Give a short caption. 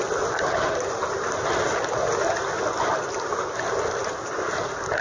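Sea water washing and sloshing against rock in a narrow sea gully, with small splashes and drips from kayak paddle strokes.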